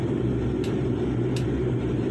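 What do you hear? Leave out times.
Steady, unbroken low rumble of a passenger airliner cabin with the engines running on the ground before takeoff. A few faint ticks are scattered through it.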